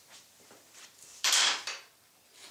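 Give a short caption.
Pipe clamps and wooden handscrews being handled and adjusted on a clamped-up wooden box, giving light knocks and clicks.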